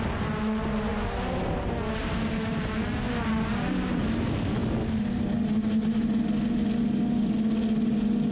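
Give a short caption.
Traxxas Aton quadcopter's motors and propellers whirring in flight as a steady buzzing hum.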